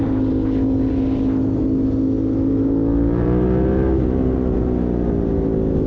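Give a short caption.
Aprilia Tuono 660 Factory's parallel-twin engine heard onboard at track pace. It climbs in pitch through the gears, drops sharply at each upshift and slides down under braking several times, over steady wind rush.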